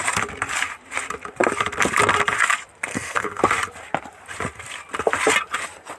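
Hands squishing and turning small raw mourola fish coated in salt, chilli powder and turmeric on a steel plate: wet squelching and slapping in irregular bursts, dying away near the end.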